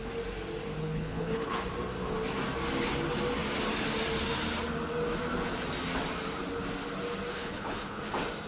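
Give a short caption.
Ueda Kōtsū Moha 5251 'round-window' electric railcar pulling away from the station.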